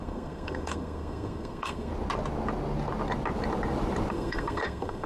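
Irregular light clicks and taps from a DC power splitter and its cables being handled and fitted onto the telescope rig, over a low steady background hum.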